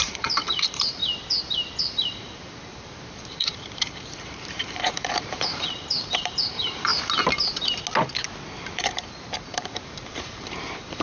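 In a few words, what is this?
hammer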